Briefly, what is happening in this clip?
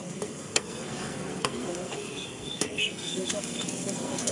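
Metal spatula clicking and scraping on a flat griddle while dosas cook, over a steady sizzle.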